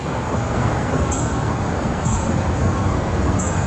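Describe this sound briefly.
Gusty hurricane wind blowing through trees and buffeting the microphone, with low rumbles as the gusts hit.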